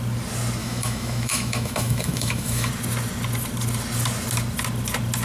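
Light, irregular clicks and taps of a magnetic Phillips screwdriver working screws out of a laptop's plastic base panel, about a dozen scattered clicks.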